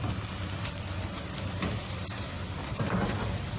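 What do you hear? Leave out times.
Feteer pastry frying in a metal pan, a steady low sizzle. A few light taps of a spatula against the pan.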